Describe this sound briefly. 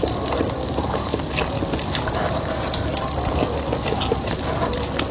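Fish cake soup simmering in a pot: faint bubbling with scattered small pops and ticks.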